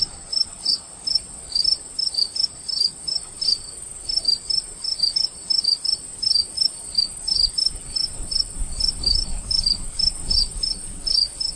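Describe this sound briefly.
Insects chirping.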